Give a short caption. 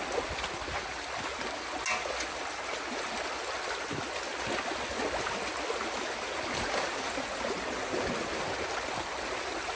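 Water rushing steadily through a breach dug in a beaver dam, with splashing from digging in the current.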